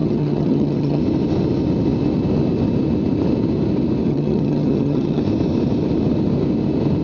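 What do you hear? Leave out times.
Steady cabin noise inside an Airbus A320-214 in flight, heard from a window seat over the wing: a constant rush of airflow with the drone of its CFM56 engines.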